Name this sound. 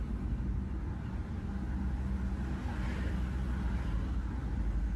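truck engine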